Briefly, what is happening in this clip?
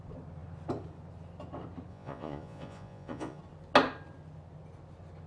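Metal kayak motor mount being handled and seated on a kayak's stern: a scattered series of clicks and knocks.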